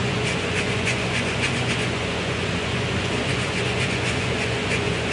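Lemon peel being grated with a small handheld zester: short, faint scraping strokes about three a second, with a pause midway.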